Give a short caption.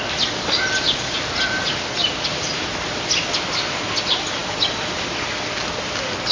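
Small birds chirping busily in short, sharp high chirps over a steady outdoor hiss.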